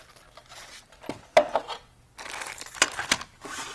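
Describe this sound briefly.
Handling noises from a hard ABS plastic electrical-style rough-in box being turned over and set down on a wooden counter: scattered light knocks and clicks.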